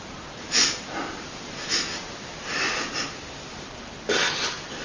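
A woman crying quietly: about four short, shaky breaths and sniffs, spread a second or so apart.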